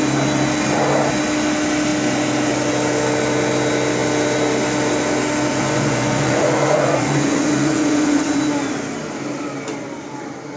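Hoover Conquest commercial upright vacuum cleaner running on thin carpet, a steady motor hum with a thin high whine. About eight and a half seconds in it is switched off and the motor winds down, falling in pitch and level.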